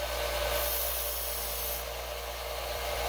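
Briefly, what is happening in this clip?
Small benchtop belt sander running with a steady motor hum, while something is held against the moving belt in repeated passes. The hissing grind rises and falls with each pass.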